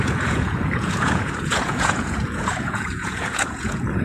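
Strong wind buffeting the microphone: a steady rushing noise, with a few light knocks.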